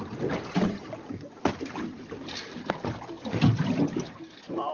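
Small waves lapping and slapping irregularly against the hull of a drifting boat.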